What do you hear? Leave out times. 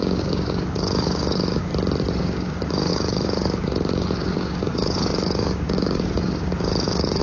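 Domestic cat purring steadily, swelling and fading with each breath in and out.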